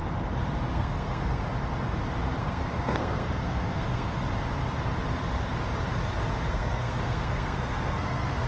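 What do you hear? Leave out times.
Diesel engines of large Versatile farm tractors running as the machines are moved.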